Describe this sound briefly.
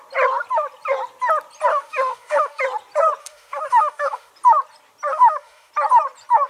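A pack of zorrero hunting hounds baying in full cry on a chase, many voices overlapping.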